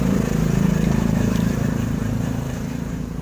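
A motor vehicle's engine running as it passes, a low hum that swells to its loudest about half a second in and then slowly fades. A faint click comes near the end.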